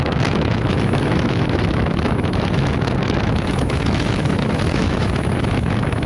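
Steady rush of wind buffeting the microphone on a RIB under way, mixed with the noise of the boat and the water going past.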